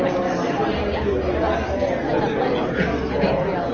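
Many people talking at once in a large hall: the overlapping chatter of a congregation greeting one another.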